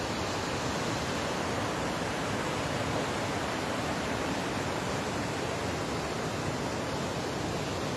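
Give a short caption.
Steady rush of river water, an even noise with no break or change.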